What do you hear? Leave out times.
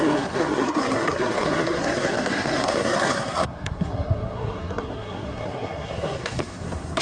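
Skateboard wheels rolling steadily over rough asphalt, with sharp wooden clacks of the board: a couple early on.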